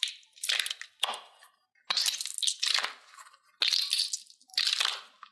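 A squishy gel-bead stress ball squeezed repeatedly by hand, giving a series of wet, crackling squelches, about six squeezes in a row.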